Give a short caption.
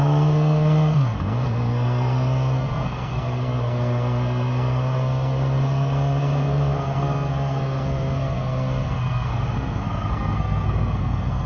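Yamaha R6 sportbike's inline-four engine idling.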